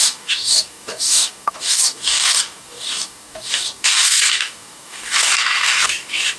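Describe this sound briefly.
Sheets of phyllo dough rustling and crinkling under repeated strokes of a silicone pastry brush spreading oil over them on a parchment-lined baking sheet.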